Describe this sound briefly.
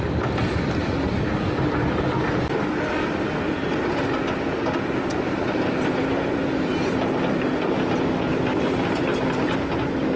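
Caterpillar 308E mini excavator at work: its diesel engine and hydraulics hum steadily, shifting pitch now and then, while the bucket and steel tracks clank and scrape against the dirt.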